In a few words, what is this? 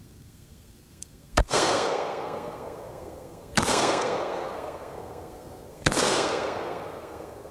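revolver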